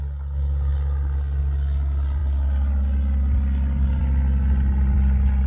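Single-engine light aircraft climbing out low overhead just after takeoff, its piston engine and propeller a steady drone that grows louder about half a second in and stays loud.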